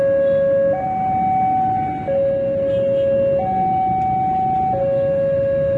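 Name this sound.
siren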